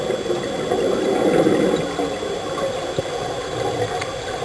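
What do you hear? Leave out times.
Underwater recording during a scuba cave dive.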